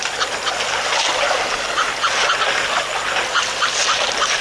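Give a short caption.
Waterfowl (ducks and geese) calling: many short calls overlapping in a dense, continuous chatter.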